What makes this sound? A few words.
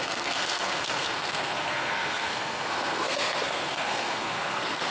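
rustling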